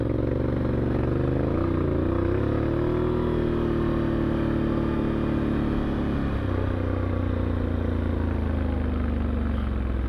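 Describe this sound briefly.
ATV engine running steadily while riding.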